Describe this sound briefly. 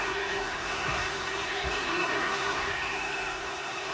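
FOXNOVO 6000Pa wet/dry 12-volt car vacuum running steadily with a high motor whine as its nozzle works the floor carpet, with occasional clicks.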